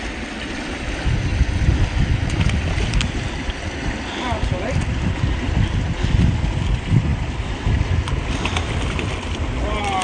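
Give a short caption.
Wind buffeting the microphone.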